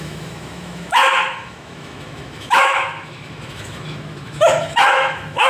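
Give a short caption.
A small dog barking.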